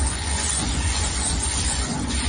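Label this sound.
faucet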